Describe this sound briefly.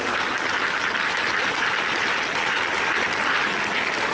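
Lego train riding on plastic track, its wheels and motor making a steady crackling rattle with fine rapid clicks.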